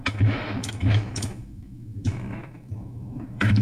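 Computer keyboard keys and mouse buttons clicking while a 3D model is edited: scattered sharp clicks through the first second and a half, one more a little after two seconds, and a quick cluster of three near the end.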